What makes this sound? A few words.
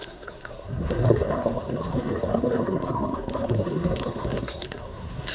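scuba bubbles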